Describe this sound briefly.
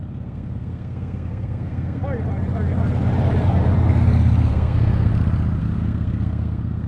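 A pickup truck driving past on the road.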